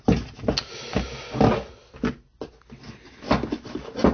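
Handling of a plastic lawn mower wheel on a workbench: a string of separate knocks and scrapes as its worn rubber tread coating is pulled away from the plastic.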